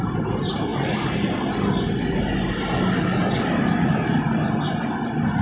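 Steady low rumble of street traffic, engines running without any one vehicle standing out.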